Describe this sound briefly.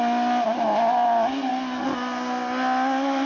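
Rally car engine revving hard and lifting off again and again as it is driven along the stage, its pitch rising and falling with each gear change and corner.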